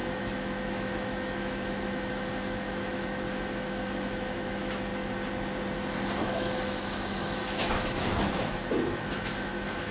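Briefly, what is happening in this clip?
Tatra T4DC tram heard from inside the car: a steady electrical hum made up of several fixed tones.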